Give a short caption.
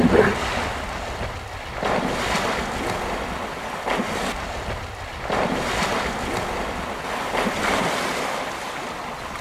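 Hippo surging through a waterhole.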